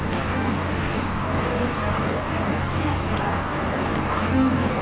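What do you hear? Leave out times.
Steady background noise with a constant low hum, and occasional faint ticks.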